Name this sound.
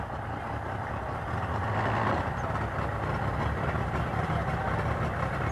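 outboard motor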